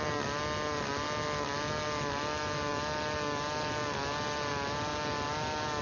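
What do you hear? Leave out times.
Two-stroke chainsaw ripping lengthwise along a log under steady load.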